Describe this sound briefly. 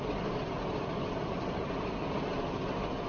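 Steady droning background noise with no breaks or distinct events.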